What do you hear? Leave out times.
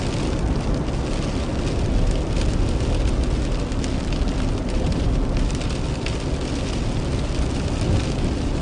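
A car driving through rain on a wet road, heard from inside the cabin: a steady low rumble of engine and tyres with a hiss of rain and spray above it.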